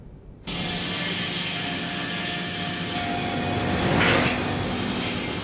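Heavy-engineering factory shop floor noise that starts suddenly about half a second in: a steady machinery hum with a faint held tone, and a brief louder noise about four seconds in.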